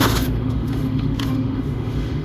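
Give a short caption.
Small plastic variator sliders and metal CVT parts clicking together as they are handled.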